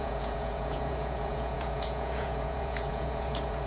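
Hands tearing and handling crispy fried pork belly, giving faint scattered crackles and clicks about every half second, over a steady background hum.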